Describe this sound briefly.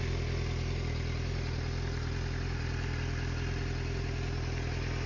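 2004 Suzuki GSX-R750's inline four-cylinder engine idling steadily.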